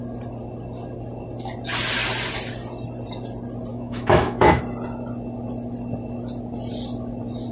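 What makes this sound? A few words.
pouring liquid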